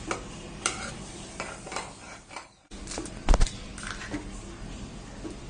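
A metal spoon clicks against a bowl as raw eggs and spices are stirred together. The sound drops out briefly, then come two sharp knocks of an egg being cracked on the bowl, followed by more spoon clicks as the mixture is stirred.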